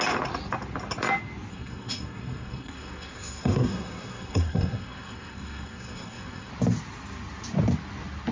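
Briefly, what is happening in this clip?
Irregular clinks and knocks of hard objects being handled, about two dozen sharp strikes spread out.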